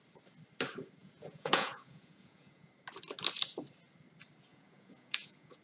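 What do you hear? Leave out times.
Handling noise: a few scattered clicks and rustles as an open paperback and the camera are handled.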